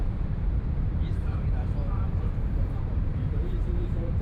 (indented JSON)
{
  "title": "ZhongAn Park, Taipei City - Sitting in the Park",
  "date": "2014-05-05 15:08:00",
  "description": "Sitting in the Park, Traffic Sound, The sound of a group of chefs chatting, Environmental Noise",
  "latitude": "25.06",
  "longitude": "121.52",
  "altitude": "16",
  "timezone": "Asia/Taipei"
}